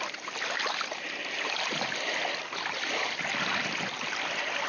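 Small waves lapping softly onto a sandy beach, washing up and draining back in gentle swells.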